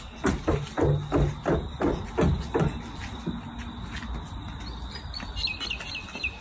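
A run of about nine sharp hand slaps, about three a second, followed near the end by a brief bird chirp.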